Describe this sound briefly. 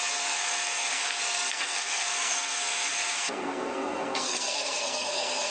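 Table saw ripping a redwood board into strips: a steady high-pitched blade whine that changes tone abruptly a few times between passes.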